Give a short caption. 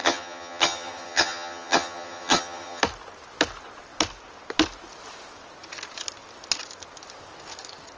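Hand axe chopping into a branch of a fallen dead tree.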